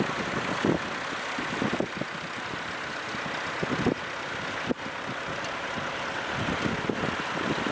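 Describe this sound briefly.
Vintage farm tractor engines running as they pull ploughs, mixed with gusty wind buffeting the microphone.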